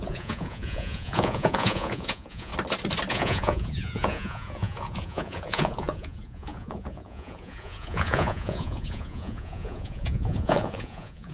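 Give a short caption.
Water washing against the side of a small boat, with scattered sharp clicks and knocks from fishing line and gear being handled.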